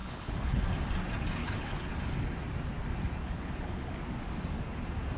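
City traffic on a rain-wet street: tyre hiss that swells about a second in, over a steady low rumble.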